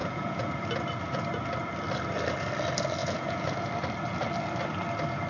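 Diesel heater running steadily inside the tent: an even mechanical hum with a low rumble underneath.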